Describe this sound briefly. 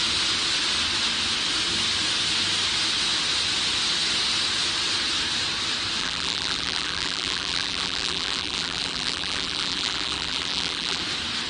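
Circular tumbler screen (vibrating sieve machine) running with a loud, steady hiss and a low hum underneath, as wet strips of material are shaken across its mesh.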